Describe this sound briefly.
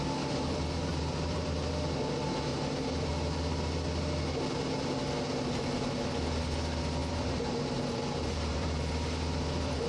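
Inside a New Flyer D40LF transit bus under way: the Cummins ISL inline-six diesel runs with a steady drone over road and tyre noise.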